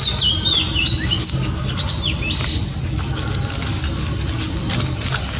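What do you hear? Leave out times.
Birds chirping.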